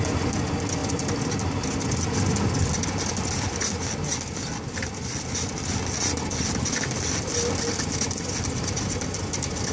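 Light single-engine propeller airplane's engine running steadily as the plane taxis.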